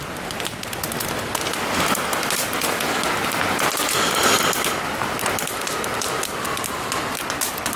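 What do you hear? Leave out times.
Wood campfire crackling, with quick, irregular sharp pops over a soft hiss.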